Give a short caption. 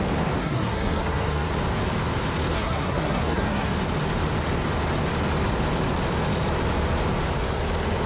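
Kids-class racing kart's small engine running steadily at speed, heard from on board the kart.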